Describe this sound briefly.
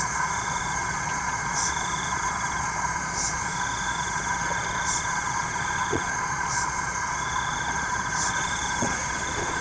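Night chorus of calling insects.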